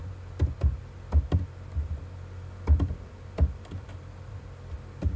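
Typing on a computer keyboard: irregular keystrokes, with a pause of about a second before a quick run of keys near the end, over a low steady hum.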